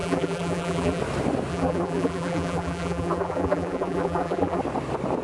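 Wooden long-tail boat's engine running steadily under way, a constant low hum beneath wind buffeting the microphone and water rushing past the hull.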